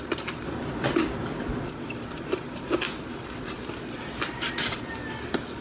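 Biting into and chewing breaded fried chicken: a string of short crunches and mouth clicks, the sharpest about half a second in.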